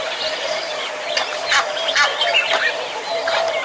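Two loud, short bird calls about half a second apart, near the middle, over scattered chirping of small birds.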